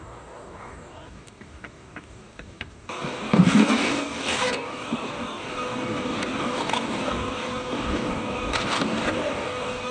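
Hot oil in a large aluminium pot starts sizzling loudly and suddenly about two and a half seconds in, then keeps up a steady bubbling sizzle as raw potato strips deep-fry, with a few clinks of a metal skimmer. Before that, a few soft clicks.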